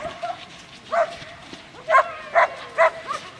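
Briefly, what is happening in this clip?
A dog barking repeatedly.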